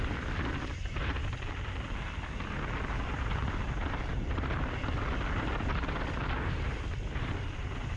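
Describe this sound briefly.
Wind buffeting a helmet-mounted action camera's microphone during a fast mountain-bike descent on a Canyon Strive enduro bike. Under it is the steady rumble of tyres on a frozen dirt trail, with frequent small knocks as the bike chatters over bumps.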